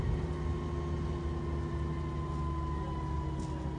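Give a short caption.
Dennis Trident 2 double-decker bus's engine running under way, a deep steady rumble heard from inside the bus.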